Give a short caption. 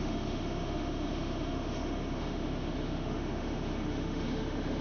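Diesel engine of a Caterpillar 305D CR mini excavator running steadily at idle, heard from inside the cab, with a steady hum.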